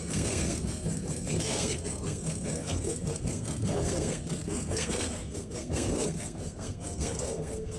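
A KTM-5 (71-605A) tram under way, heard from inside the car: a steady low rumble of the running gear on the track, with the body and fittings rattling and clicking throughout.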